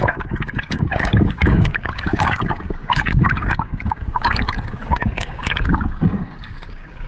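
Seawater sloshing, gurgling and splashing around a camera bobbing at the surface, dipping in and out of the water, as a busy run of irregular splashes.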